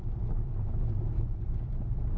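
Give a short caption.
Car driving on a dirt road, heard from inside the cabin: a steady low rumble of tyres and engine.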